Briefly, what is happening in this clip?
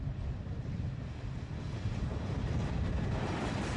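Bilevel passenger train running past at track speed.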